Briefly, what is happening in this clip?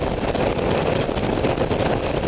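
Honda Silver Wing maxi-scooter riding at steady cruising speed: an even engine drone blended with wind and road noise.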